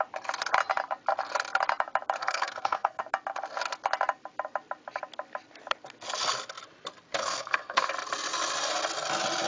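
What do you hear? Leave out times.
Marx Dipsy-Doodle Bug Dodg'em wind-up tin toy car being wound, with rapid ratcheting clicks in spurts and short pauses.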